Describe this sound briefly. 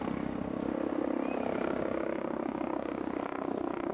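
TAI/AgustaWestland T129 ATAK twin-turboshaft attack helicopter flying a display manoeuvre.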